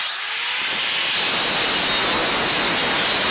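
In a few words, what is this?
angle grinder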